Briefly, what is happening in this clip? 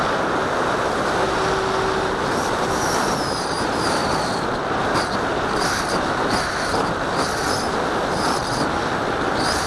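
Rushing wind noise on the nose-mounted camera's microphone of an RC foam jet in flight, with the electric motor and propeller running underneath.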